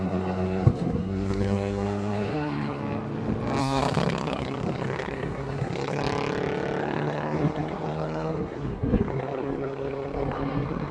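Race car engines passing through a corner one after another, their overlapping engine notes rising in pitch, with a loud hissing rush about three and a half seconds in.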